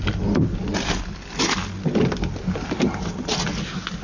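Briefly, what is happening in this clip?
Footsteps crunching on a gravel driveway over a low steady rumble.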